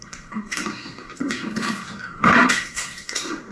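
Hands peeling cooked yabbies (freshwater crayfish): shells cracking and tearing in a run of irregular crunches and clicks, the loudest crack about two seconds in.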